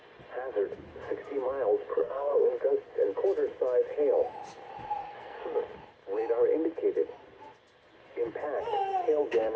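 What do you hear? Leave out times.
A NOAA Weather Radio broadcast voice coming through the small speaker of a Midland weather alert radio, thin and narrow-sounding, with a couple of brief dropouts early on.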